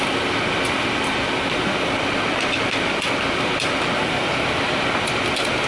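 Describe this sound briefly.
Small screwdriver working the tiny screws that hold the LCD panel in a laptop display lid: scattered light metal clicks and ticks in small clusters over a steady background hiss.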